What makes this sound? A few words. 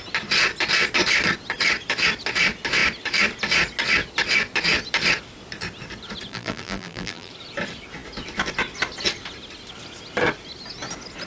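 file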